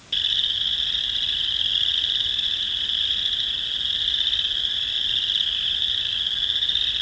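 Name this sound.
animal chorus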